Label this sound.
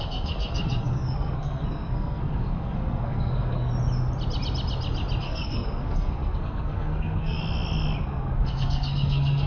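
bird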